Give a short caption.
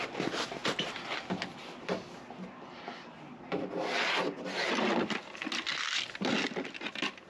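Pencil scratching marks along a ruler on the painted lower side panel of a trailer, in a series of short scratchy strokes that come in two spells.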